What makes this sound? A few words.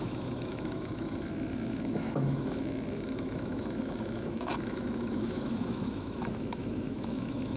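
knock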